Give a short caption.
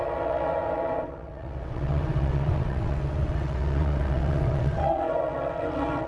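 Air horn of an approaching Norfolk Southern SD60E diesel locomotive.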